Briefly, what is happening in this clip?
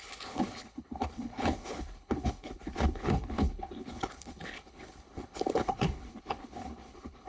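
Leather handbrake boot and plastic centre-console trim of a BMW E90 being handled and pressed into place: scattered sharp clicks and taps.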